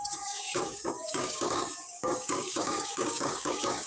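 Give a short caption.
Wooden spoon stirring and scraping quickly around a metal pot, with quick repeated scrapes over a steady sizzle. Onions, tomatoes and ginger-garlic-green-chilli paste are frying in oil: the masala base of a curry being cooked.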